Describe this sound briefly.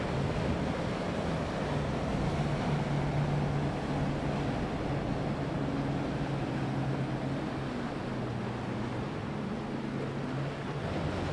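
Waves and surf rushing through a rough inlet, with wind buffeting the microphone.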